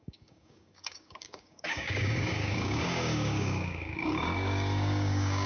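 Bajaj Pulsar motorcycle's single-cylinder engine under way, coming in suddenly about two seconds in after a few faint clicks. The engine note climbs, drops briefly around four seconds in as the bike shifts up a gear, then picks up again at lower revs.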